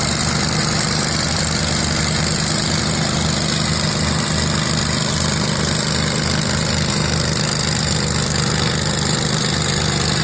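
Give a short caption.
A John Deere 755 compact diesel tractor and the engine of the pull-behind mower it tows, running steadily together while the mower cuts tall grass.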